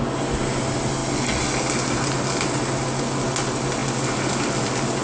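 Pancake batter sizzling as it is ladled onto a buttered cast iron pan: a steady sizzle that swells a moment in, with scattered small crackles.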